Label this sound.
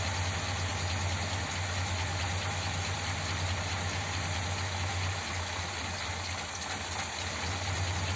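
car engine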